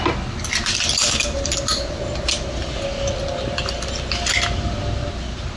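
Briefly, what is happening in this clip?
Scattered small clicks and rattles, coming in several short clusters with quiet gaps between them.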